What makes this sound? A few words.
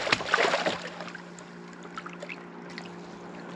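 fish splashing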